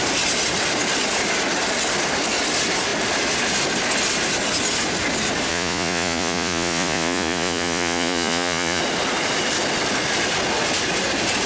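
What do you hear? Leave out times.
Freight train wagons rolling past at speed: a steady, continuous rumble and clatter of steel wheels on the rails, with a faint high ringing over it.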